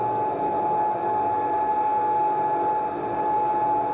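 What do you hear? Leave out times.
Droning performance soundscape: a dense, low, uneven noise with a single steady high tone held over it.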